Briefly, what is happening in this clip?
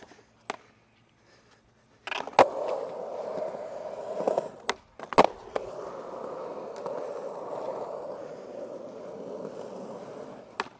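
Skateboard wheels rolling on concrete, with a string of sharp clacks as the board slaps down onto the ground.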